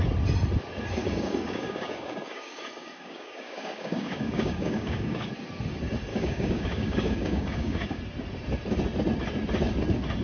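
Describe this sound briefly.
A Class 43 HST power car's diesel engine runs with a steady low drone, broken by a couple of sharp knocks. After a break, a Transport for Wales train passes at speed with a loud, even rush of wheel and rail noise.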